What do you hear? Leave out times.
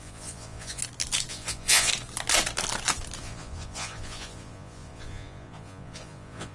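Topps Finest baseball cards being handled and flipped through by hand, clicking and rustling against each other in short irregular ticks.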